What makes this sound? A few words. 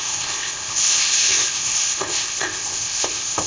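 frying food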